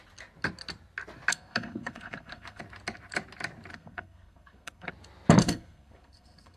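Irregular light clicks and taps of metal fittings being handled and fitted on a misting pump's bulkhead assembly, with one louder knock near the end.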